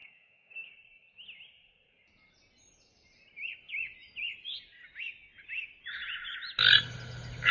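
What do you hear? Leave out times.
Toco toucan calling.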